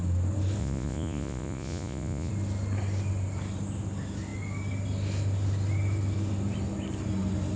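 Insects trilling steadily at a high pitch over a low steady hum, with a few short rising chirps in the middle and faint clicks of handling.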